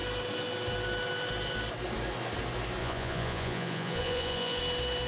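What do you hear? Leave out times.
Bandsaw running and cutting a laminated curly maple and purpleheart block, with a steady motor whine.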